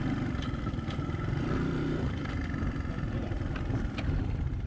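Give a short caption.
Dirt bike engine running steadily under way across rough ground, with a few light knocks.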